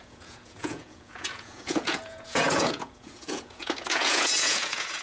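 Coins and loose objects rattling and sliding around inside an American Changer first-generation green stripe coin hopper as it is tipped and shaken: a few separate clinks and knocks, then a long rattle about three and a half seconds in.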